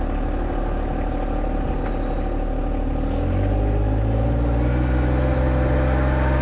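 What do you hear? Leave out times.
John Deere 1025R compact tractor's three-cylinder diesel engine running steadily at low speed.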